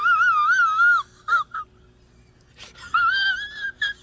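A man's high, quavering falsetto wail held for about a second, followed by two short squeaks, then a second high wail, slightly rising, near the end.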